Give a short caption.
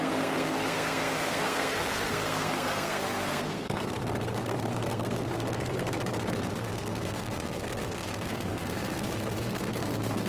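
Supercharged nitro-burning AA/FC funny car engines running at high revs on the drag strip.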